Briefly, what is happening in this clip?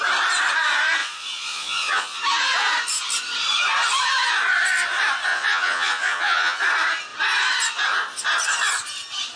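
Goffin's cockatoos screeching: harsh, overlapping squawks and squeals, with no break.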